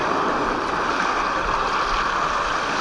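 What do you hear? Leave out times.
Rushing, splashing water as a rider slides down a fibreglass water slide channel, with the water churning around the rider's feet.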